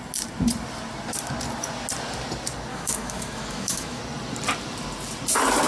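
Small pieces of costume jewelry clicking as they are handled and dropped one at a time, about one light click a second, with a brief louder rustle near the end.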